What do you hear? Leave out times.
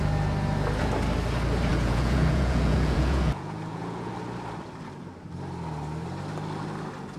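Off-road engines revving up and down in repeated hard surges as a Lada Niva drives through deep mud. After a cut comes a steadier engine drone over a deep rumble, as the UAZ Bukhanka van drives.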